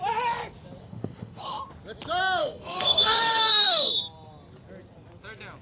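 Men's voices shouting and calling out across the field during a flag football play, in several loud yells. One long call about two and a half seconds in has a steady high tone over it.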